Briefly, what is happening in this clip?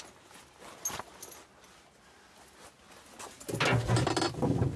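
Riding tack and gear being handled and moved around in a stable locker: scattered clicks and knocks of metal buckles and fittings with rustling.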